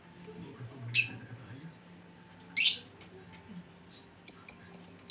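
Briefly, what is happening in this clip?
Lovebird calling: short, sharp, high-pitched chirps at irregular intervals.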